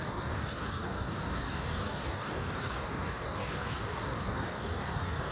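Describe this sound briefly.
Rushing floodwater: a low rumble with a few knocks.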